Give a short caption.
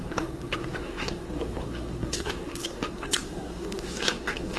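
Close-up chewing of a battered onion ring dipped in nacho cheese.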